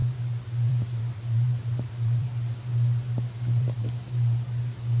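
A low electrical hum that swells and dips about twice a second, with a few faint soft clicks.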